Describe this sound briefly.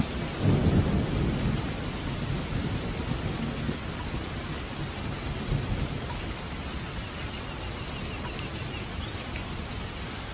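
Heavy rain falling steadily on a paved road and trees.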